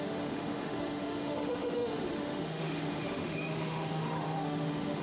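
Escalator running: a steady mechanical drone with a low hum from its moving steps and drive.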